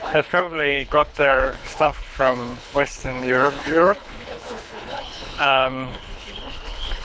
conversation with Andres Kurg about history and trajectory of Baltijaam market
Tallinn, Estonia, 21 April 2008